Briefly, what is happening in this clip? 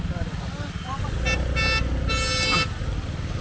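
Steady engine and road rumble of a motorcycle ride, with wind on the microphone.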